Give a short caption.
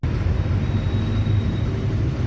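Steady rumble of busy road traffic.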